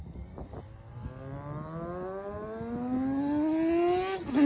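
Crighton CR700W's twin-rotor rotary engine accelerating hard as the motorcycle comes closer, rising steadily in pitch and growing louder. Near the end the pitch drops briefly for an upshift, then climbs again.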